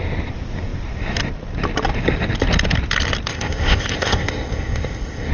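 Hands rummaging in a soft-sided cooler, rustling packaging and handling a plastic soda bottle. A dense run of clicks and crinkles starts about one and a half seconds in and eases off near the end.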